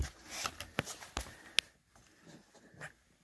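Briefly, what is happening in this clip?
Plastic push-pin clips of a door seal being pressed into holes in the door frame by thumb.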